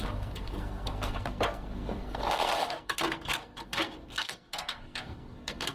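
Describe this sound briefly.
Fish tape being unwound from its plastic reel and pushed up through a small drilled hole in a soffit.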